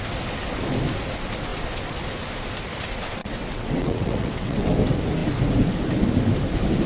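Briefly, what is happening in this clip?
Steady heavy rain with low rolling thunder.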